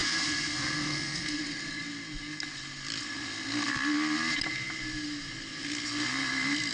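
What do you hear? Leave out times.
Suzuki RM-Z250 four-stroke single-cylinder motocross bike engine being ridden hard, its pitch and level rising and falling with the throttle in several surges. A few sharp knocks cut through.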